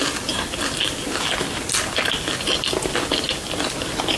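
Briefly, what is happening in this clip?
Biting into and chewing crispy sauce-glazed Korean fried chicken.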